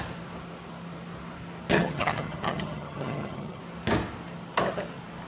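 Lid and bent metal lock of a plastic clinical waste bin clunking as the lid is dropped and worked against the lock, which does not catch because it is bent. A cluster of knocks about two seconds in, then a loud knock about four seconds in and a lighter one soon after.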